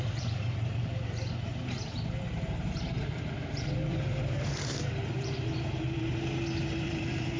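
Tractor diesel engine idling steadily with a low hum, and a short burst of noise about four and a half seconds in.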